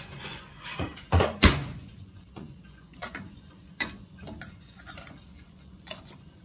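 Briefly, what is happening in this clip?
Metal ladle clinking and scraping against a steel cooking pot and a ceramic plate as chicken curry is served out: a series of irregular sharp knocks.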